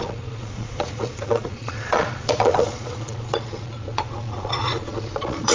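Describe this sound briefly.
Wrenches clinking and tapping on the steel of a planter row unit's gauge wheel arm as it is adjusted to close the gap against the seed opening disc: scattered sharp metal clinks.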